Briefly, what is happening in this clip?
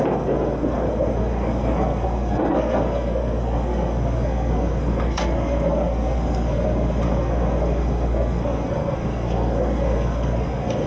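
Odakyu Line train running at speed, heard inside the car: a steady wheel-and-track rumble.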